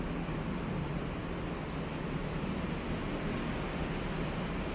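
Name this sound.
noise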